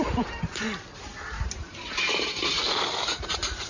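Perforated steel skimmer scraping and stirring through hot salt in a wok, a gritty rubbing that is loudest about two seconds in, with a sharp click a little under a second in.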